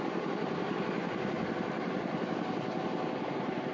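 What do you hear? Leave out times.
Helicopters taking off and flying low over the airfield.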